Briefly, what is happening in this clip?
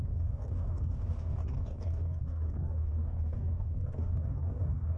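Steady low rumble of a fat bike rolling over a gravel track, picked up by a handlebar-mounted action camera, with wind buffeting the microphone.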